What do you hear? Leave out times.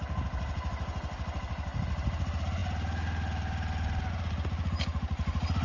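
A motorcycle engine running at low speed in a slow, steady putter as the bike rides a tight slow-speed course.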